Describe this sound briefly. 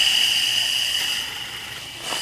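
Small electric motor on a homemade RC tractor running with a steady high whine that dips briefly a few times.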